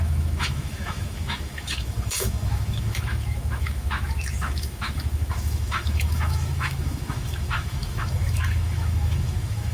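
Fingers mixing rice with chagempomba in a bowl: many small, soft wet clicks and squelches, with one sharper click about two seconds in, then a mouthful taken by hand near the end, over a steady low hum.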